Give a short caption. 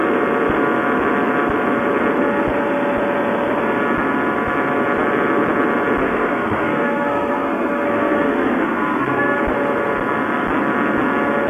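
Vittorazi Moster two-stroke paramotor engine running steadily in flight.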